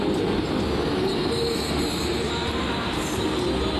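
Bellagio fountain's water jets spraying across the lake, a steady, dense rushing of water.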